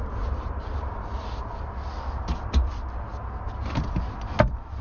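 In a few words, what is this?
car door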